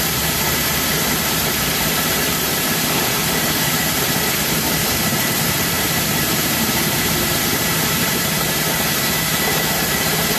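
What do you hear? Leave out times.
Small petrol engine driving a dry coffee huller with a blower, running steadily under load as hulled green coffee beans pour out. It makes a constant drone with a steady high whine and a dense rushing noise.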